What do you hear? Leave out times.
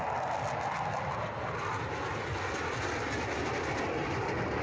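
Jet engine noise from military jets flying low overhead.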